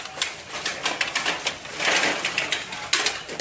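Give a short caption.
Black plastic garbage bags full of empty beer cans rustling and clattering as they are handled, in quick irregular crackles and clicks.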